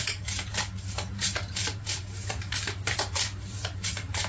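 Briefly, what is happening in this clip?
A deck of tarot cards being shuffled by hand, a continuous run of quick, light card-on-card flicks, with a steady low hum underneath.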